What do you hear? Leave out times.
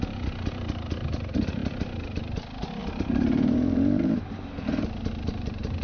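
Husqvarna TE 250 enduro motorcycle being ridden off-road, its engine rising and falling as the throttle is worked, with several louder surges of throttle over a constant low rumble.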